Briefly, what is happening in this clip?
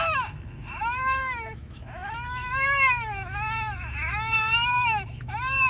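Young infant crying.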